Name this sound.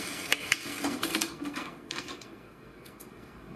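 sewing machine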